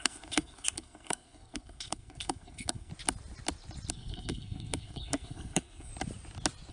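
Highland calf drinking from a plastic bucket: a run of sharp clicking sucks and gulps, about two to three a second.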